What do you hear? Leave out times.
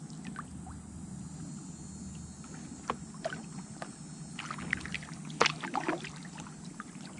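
Kayak being paddled on calm water: the paddle dips and drips, with small irregular splashes and knocks.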